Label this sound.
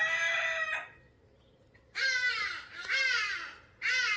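rooster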